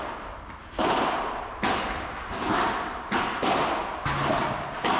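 A padel rally: rackets striking the ball again and again with sharp pops, about one hit a second, each echoing briefly in the large tent hall.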